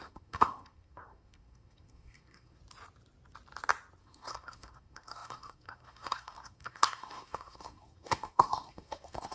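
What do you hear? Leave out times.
Small plastic slime containers being handled.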